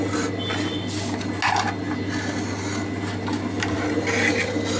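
Table knife scraping and tapping against the sides of an aluminium tin as it is run round the edge to loosen a set pudding, with one sharp click about one and a half seconds in. A steady low hum runs underneath.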